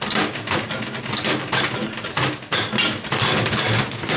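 Metal hand tools clattering and knocking on a steel-topped workbench: a quick, irregular run of sharp clanks and rattles as tools are picked up and handled.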